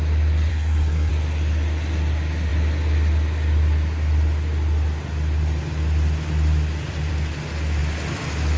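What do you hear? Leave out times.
A diesel-hauled passenger train stands at the platform with its engine running in a steady low rumble that rises and falls slightly.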